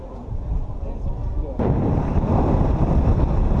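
A low background rumble, then, a little under two seconds in, a sudden switch to loud, steady wind rush buffeting the microphone of an onboard camera on a motorcycle riding at speed.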